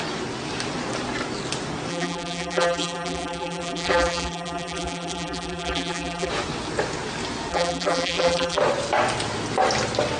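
Sliced sausage frying in oil in a nonstick pan with a faint steady sizzle, while a wooden spatula knocks and scrapes against the pan: two knocks in the first half, then a quick run of about eight taps near the end.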